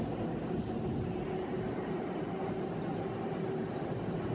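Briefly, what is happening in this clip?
A New York City Subway R188 7 train pulls out of an underground station, over a heavy rumble of cars and wheels.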